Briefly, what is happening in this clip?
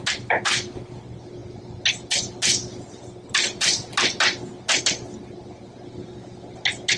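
Chalk writing on a chalkboard: runs of quick taps and short scratches as letters are formed, broken by brief pauses between words.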